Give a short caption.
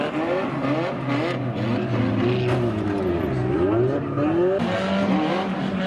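Several banger racing cars' engines revving over one another, their pitch rising and falling continually as the cars race round the track.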